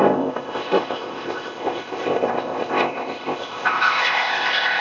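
Freight train tank cars and centerbeam flatcars rolling past, a steady rumble with occasional wheel clacks. About four seconds in, a locomotive air horn starts sounding a steady chord and holds.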